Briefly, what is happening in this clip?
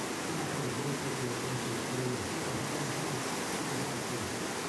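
Steady rushing of whitewater rapids in a canoe slalom channel.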